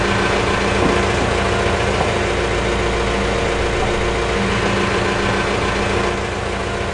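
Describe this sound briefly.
Stationary engine catching and settling into a steady idle.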